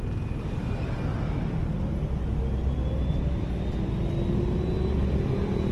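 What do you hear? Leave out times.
Street traffic.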